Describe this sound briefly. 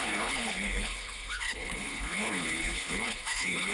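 Dirt bike engine revving up and down again and again as the throttle is worked along a tight, twisty trail, with a low rumble underneath.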